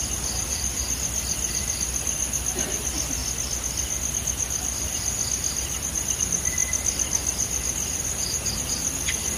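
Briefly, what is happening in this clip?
Crickets chirring steadily in a high, finely pulsing trill.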